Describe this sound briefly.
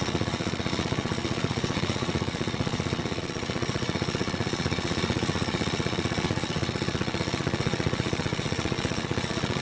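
Kohler K181 single-cylinder engine running steadily, its firing pulses quick and even, with emery cloth held against its spinning drive pulley to clean the grooves.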